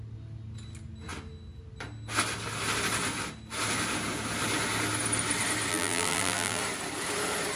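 Power drill cutting a hole through a car's fender panel: after a low hum with a few ticks, it bites in with a loud grinding cut about one and a half seconds in, pauses briefly, then cuts steadily for about four more seconds and stops.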